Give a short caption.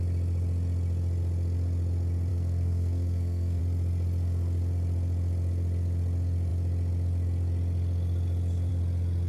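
A loud, steady low hum with a stack of higher overtones, unchanging in pitch and level throughout.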